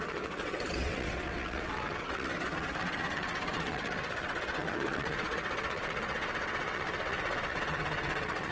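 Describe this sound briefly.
Diesel tractor engine idling with a steady, rapid clatter.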